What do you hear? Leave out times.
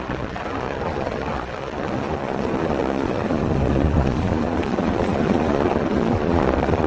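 Helicopter flying overhead.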